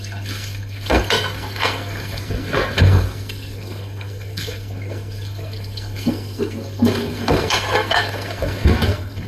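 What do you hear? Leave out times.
Hand-washing dishes at a stainless steel sink: ceramic bowls and plates clatter and cutlery clinks as they are rinsed under the running tap and stacked on the draining board, in four bursts of clattering. A steady low hum sits underneath.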